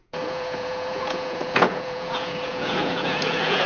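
Steady whirring hum of a salon hood hair dryer running, starting abruptly just after the beginning, with a single sharp click a little under two seconds in.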